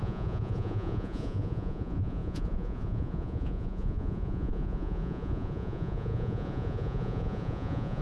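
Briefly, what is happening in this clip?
Suzuki Cappuccino's turbocharged three-cylinder engine heard from inside the cabin, pulling under full acceleration along a straight with its pitch climbing.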